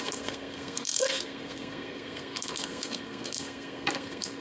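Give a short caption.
Hand ratchet wrench clicking in short, irregular runs as car lug nuts are loosened, with a few sharper metallic clacks of the socket and tool.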